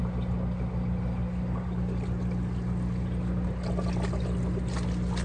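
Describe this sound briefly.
Steady low drone of a refrigerated trailer's reefer unit running.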